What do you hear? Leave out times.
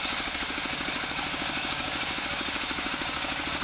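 Horizontal single-cylinder diesel engine running steadily, belt-driving a circular saw blade that is ripping a coconut log lengthwise.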